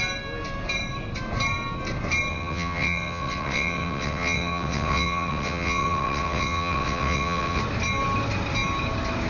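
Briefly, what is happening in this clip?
Train rolling on the track.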